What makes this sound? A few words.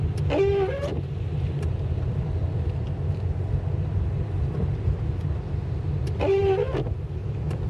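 car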